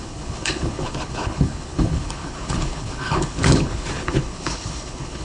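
Scattered light clicks and knocks of a laptop's LCD panel being handled and fitted back into the plastic lid frame, the loudest knock about three and a half seconds in.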